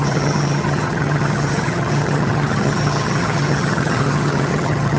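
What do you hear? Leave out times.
The English Electric 12CSVT V12 diesel engine of Class 37 locomotive 37254 running steadily under power. A high whistle.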